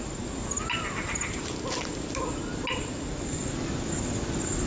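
Night forest ambience: a steady high-pitched insect drone over a low background hum, with three short sharp clicks about a second apart in the first three seconds.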